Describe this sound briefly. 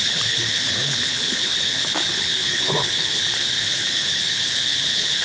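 Steady high-pitched drone of an insect chorus, unbroken throughout.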